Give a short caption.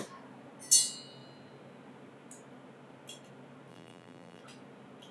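Bar tools handled at a cocktail glass.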